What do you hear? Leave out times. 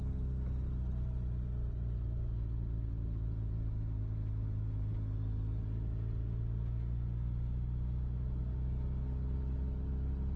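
Turbocharged Nissan SR20DET four-cylinder in a BMW E30 running under way, heard from inside the cabin with a steady engine note.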